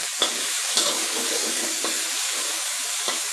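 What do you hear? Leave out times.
Sliced pork sizzling in hot oil and garlic in a wok, stirred with a spatula that scrapes and clicks against the pan at irregular moments.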